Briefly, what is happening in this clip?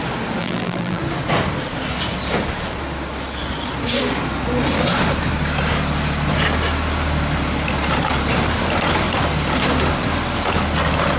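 Garbage truck's diesel engine running steadily as it collects curbside bins, with repeated loud bangs and clunks and a few short high squeals from the truck.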